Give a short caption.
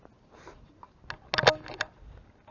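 Footsteps on a trail.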